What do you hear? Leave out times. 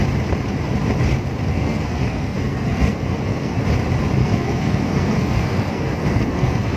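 Steady road noise heard inside a car's cabin at expressway speed: a low rumble of tyres and engine with wind noise over it.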